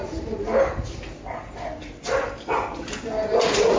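A dog barking among indistinct men's voices, with one sharp, louder burst near the end.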